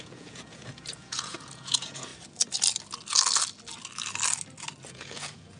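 Close-miked chewing of a mouthful of noodles with raw vegetables such as bean sprouts, cucumber and carrot, with a run of crisp crunches starting about a second in, loudest just past the middle.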